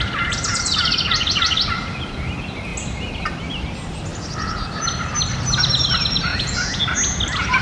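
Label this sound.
wild turkey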